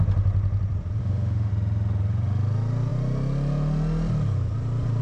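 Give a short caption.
Sport motorcycle's engine running under way.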